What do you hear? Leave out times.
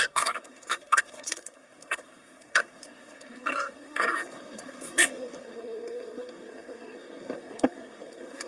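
Small plastic parts of a photocard stand being handled and fitted together. There is an irregular run of sharp clicks and short high squeaks.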